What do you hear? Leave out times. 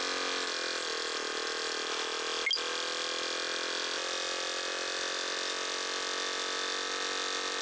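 Horizontal boring attachment of a woodworking planer machine running steadily, its drill bit boring slot holes into turned wooden table legs, the pitch sagging slightly now and then under the cut.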